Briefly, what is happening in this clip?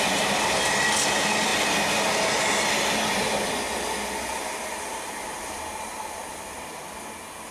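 A train passing.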